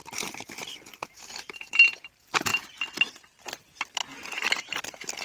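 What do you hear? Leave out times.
Loose flat stones clinking and crunching irregularly underfoot.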